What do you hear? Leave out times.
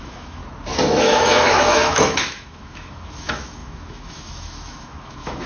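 Olympia TR 6712 rotary paper trimmer cutting through notebook cover card.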